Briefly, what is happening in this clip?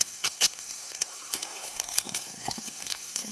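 Scattered light clicks and taps of hands handling a vintage stereo receiver's metal chassis and circuit board.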